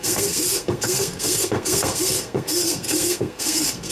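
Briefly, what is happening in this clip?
Small electric servo motor swinging rapidly back and forth as it follows a joystick being waggled.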